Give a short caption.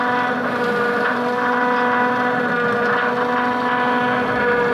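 Small electric gear motor of a homemade sawmill power-feed, running at one steady speed and driving a chain and sprocket. It makes a steady whine with light rattling.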